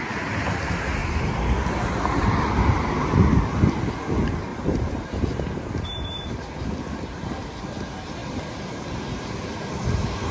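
Cars passing on a city street, with wind rumbling on the microphone.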